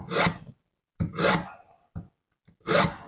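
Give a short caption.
Knife blade pulled repeatedly through a Smith's mini pull-through knife sharpener.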